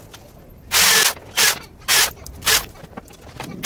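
Electric drill boring holes through wooden slats in several short rasping bursts: the longest about a second in, then three or four briefer ones.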